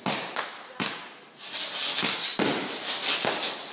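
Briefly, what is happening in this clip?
Aerial fireworks finale.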